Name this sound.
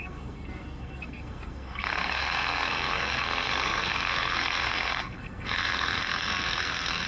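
power drill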